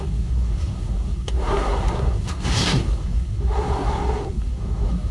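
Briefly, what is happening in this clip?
A person breathing heavily.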